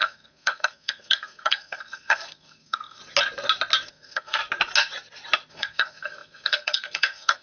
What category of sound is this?
Sound effects > Natural elements and explosions